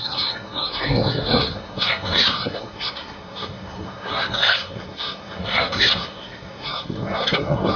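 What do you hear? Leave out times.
Several wild birds calling from a shrub.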